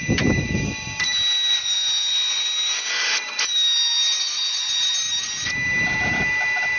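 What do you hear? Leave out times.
CNC router spindle running with a steady high whine while cutting wood.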